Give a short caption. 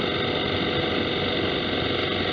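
Motorcycle engine running under way with wind noise, picked up by a mounted action camera and sounding steady and distorted.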